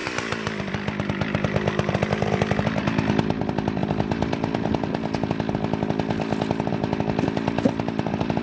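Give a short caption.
Partner R21T two-stroke chainsaw coming off a cut, its revs falling straight to idle.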